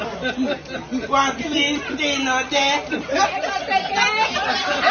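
Several people talking over each other and laughing around a table, the voices growing louder and more excited near the end.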